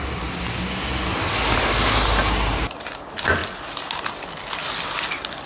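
Road traffic noise that swells about one and a half seconds in and cuts off, then paper wrapping crinkling and rustling as a takeaway food parcel is unfolded by hand in a metal bowl, with one sharp knock.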